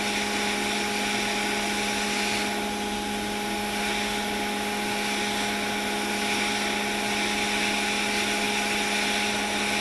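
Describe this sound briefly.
Hot air rework station blowing on a circuit board: a steady hum with a hiss of air, unchanging, as it preheats a surface-mount BIOS chip from a distance.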